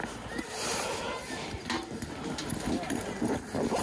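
Indistinct voices of people nearby, with a sharp click about two seconds in and light clinks.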